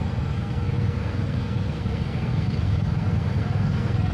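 Steady low outdoor rumble, growing a little louder near the end.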